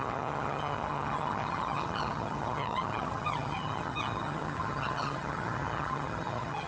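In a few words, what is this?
swan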